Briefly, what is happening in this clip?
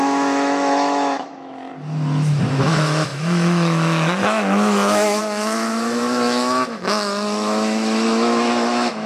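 Rally car engines revving hard through a series of passes, their pitch climbing and dropping again and again with gear changes, lifts and braking into corners.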